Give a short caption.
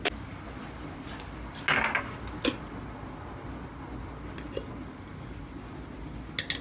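Kitchen clinks and knocks at a gas stove with a steel saucepan.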